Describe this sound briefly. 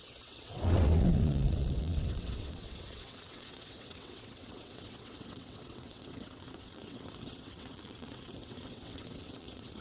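Steady stream of water from a 24 V DC solar pump pouring out of a pipe onto grass.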